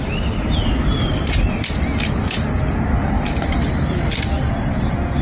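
Spinning fishing reel ratcheting and clicking while a hooked fish is played and reeled in: a quick run of sharp clicks around the middle, then one more a little later.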